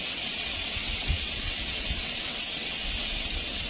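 Steady background hiss with a faint low rumble. No distinct sound events.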